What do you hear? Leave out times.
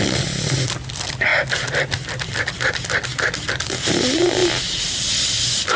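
Thin plastic bag crinkling and rustling close to the microphone, with irregular crackles and clicks of handling noise and some breathing.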